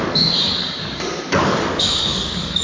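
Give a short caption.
A squash rally.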